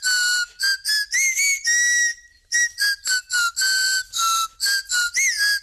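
Small pink plastic toy whistle blown in a string of short, shrill notes, a tune played note by note. The pitch wavers and some notes bend upward at their start, with one longer held note about two seconds in.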